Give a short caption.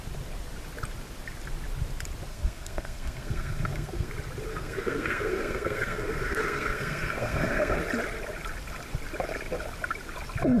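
Underwater sound picked up by a camera held below the surface: a muffled rush of water with scattered faint clicks.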